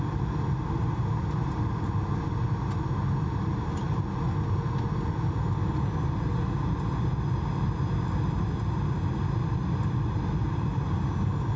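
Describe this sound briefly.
Cabin sound beside the wing of a Boeing 737-800 with CFM56 engines during landing and runway rollout: a steady roar of engine and rumble.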